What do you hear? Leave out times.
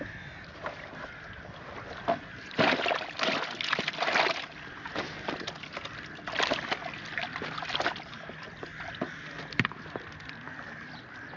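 Water sloshing and splashing in irregular bursts as the day's catch of fish is handled in the water, the fish thrashing.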